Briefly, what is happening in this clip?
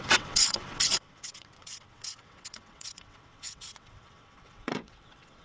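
Hand socket ratchet clicking in quick runs as it backs out a bolt.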